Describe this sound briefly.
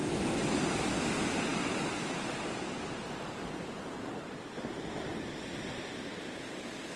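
Sea waves breaking on a pebble (shingle) beach.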